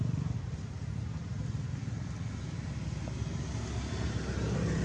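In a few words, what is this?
road traffic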